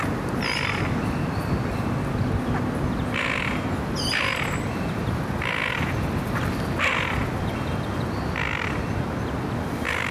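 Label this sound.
tufted duck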